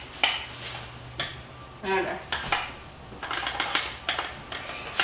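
Irregular clinks and taps of a dish knocking against a hand-held flour sifter as a cocoa and sugar mix is poured and shaken into it.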